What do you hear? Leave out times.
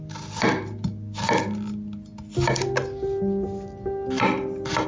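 Chef's knife cutting garlic cloves on a wooden cutting board.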